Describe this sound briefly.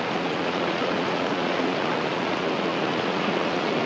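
Steady rushing of a nearby stream, an even hiss that holds level throughout without gusts or breaks.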